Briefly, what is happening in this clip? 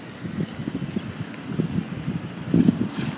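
Garbage truck engine running steadily down the street, a low hum under outdoor street noise.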